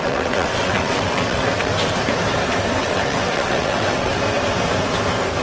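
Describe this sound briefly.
Steady, even background noise with indistinct voices.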